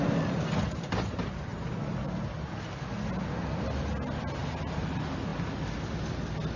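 Heavy snow plow dump truck passing close at low speed: diesel engine running and tires working through snow and slush, with a couple of clanks about half a second in.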